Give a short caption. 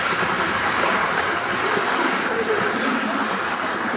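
Steady, even hiss of outdoor noise, with no speech and no sudden sounds.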